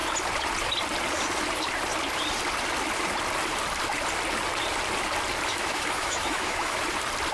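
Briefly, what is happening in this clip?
A stream trickling steadily, with brief high ticks of water here and there.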